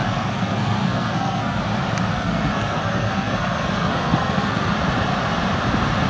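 Small engines of riding lawn mowers running in a steady drone as they drive past in a procession.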